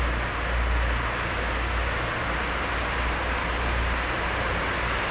velbert, langenberg, dr.hans karl glinz str, autotunnel
stereo okm aufnahme in autotunnel, morgens
soundmap nrw: social ambiences/ listen to the people - in & outdoor nearfield recordings